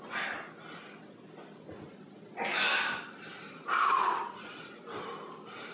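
A man breathing hard, with four heavy, noisy exhalations a second or two apart; the loudest comes about three and a half seconds in. He is out of breath from a hard interval of lunges.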